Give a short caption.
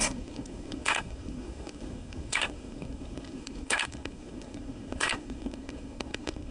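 A short scratchy rustle.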